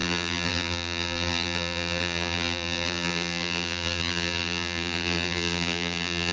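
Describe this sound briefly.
Military helicopter cabin noise through an open side door in low flight: a steady turbine whine over a dense rush of rotor and wind noise.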